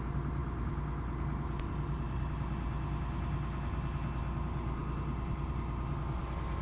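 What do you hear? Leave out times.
Hyundai wheeled mini excavator's diesel engine running steadily while the machine works, with a higher working sound that swells and eases.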